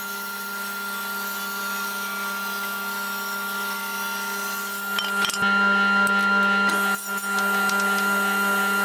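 Carba-Tec table saw running with a steady motor hum while a strip of wood is ripped along the fence. About five seconds in there is a sharp knock, then the blade spins on without cutting.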